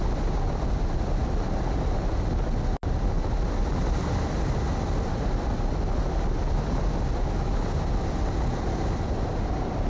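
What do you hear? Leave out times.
Heavy wind noise from the airflow over a hang glider in flight, buffeting the wing-mounted camera's microphone with a steady low rumble and hiss.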